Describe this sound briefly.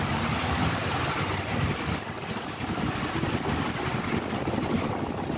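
City bus running along the road, heard from inside: steady engine and tyre noise on wet pavement.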